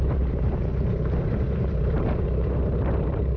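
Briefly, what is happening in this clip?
Dodge Neon four-cylinder exhaust drone under way, picked up at the rear bumper with road noise, its note dull.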